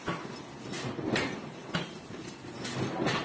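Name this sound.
forging hammer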